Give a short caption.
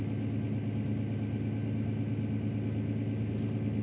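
The Mercedes-Benz Citaro bus's OM906hLA six-cylinder diesel engine running, heard inside the bus cabin as a steady low hum.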